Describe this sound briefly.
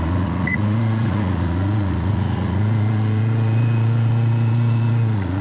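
Fire engine's engine running steadily under way, heard from inside the cab.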